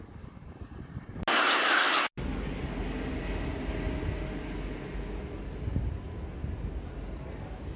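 Container freight wagons rolling past, then a loud burst of hiss lasting about a second that ends in an abrupt cut. After the cut, a steady low rumble with wind noise as a VIRM double-deck electric train approaches from far off.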